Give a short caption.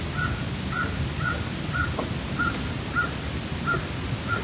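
A bird calling faintly.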